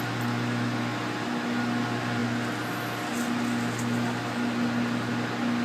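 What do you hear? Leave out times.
A steady low mechanical hum over a hiss.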